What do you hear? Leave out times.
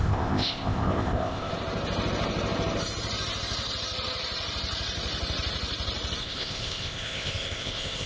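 Engine-driven homemade circular saw bench running continuously while sawing timber.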